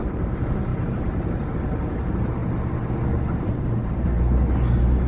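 Heavy truck engine idling with a steady low rumble, growing a little louder and deeper about three and a half seconds in.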